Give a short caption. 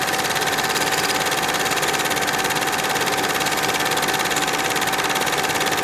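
Super 8 film projector running: a steady mechanical whirr with a constant hum tone, unchanged through the whole stretch.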